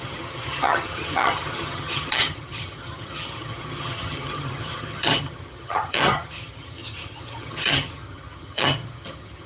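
A cleaver striking a wooden chopping board as garlic is chopped: five sharp knocks at uneven intervals, starting about two seconds in.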